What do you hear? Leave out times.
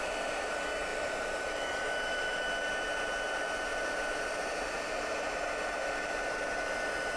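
A handheld embossing heat gun runs steadily, its fan blowing hot air with a steady whine to melt embossing powder on stamped card.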